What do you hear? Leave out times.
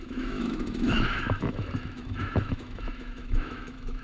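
KTM enduro dirt bike's engine running at a steady idle while the bike is worked through boulders.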